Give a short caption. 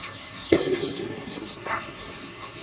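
Chickens clucking and chirping.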